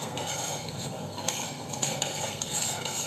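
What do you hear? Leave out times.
A spoon stirring sugar syrup in a coated wok-style pan, scraping and clinking against the pan.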